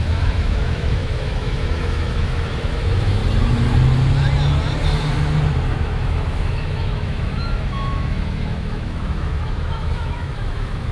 Zhongshan Rd., Houlong Township 苗栗縣 - At the intersection
In front of the convenience store, At the intersection, Traffic sound, Market sound
Houlong Township, Miaoli County, Taiwan, 24 March 2017, ~10:00